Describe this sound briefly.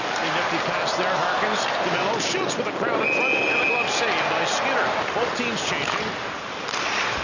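Hockey arena game sound: a steady crowd murmur with sharp clacks of sticks and puck and thuds against the boards throughout.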